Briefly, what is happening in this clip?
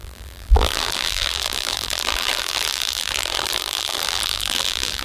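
Crinkly pink plastic packet of a toy blind bag being torn open and crumpled in the hands.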